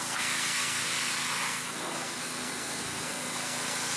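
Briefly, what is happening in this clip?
Pressure washer spraying a jet of water onto the rusty steel body of a 1965 VW Beetle: a continuous hiss that swells and spatters as the jet moves across the panels, with a steady hum underneath.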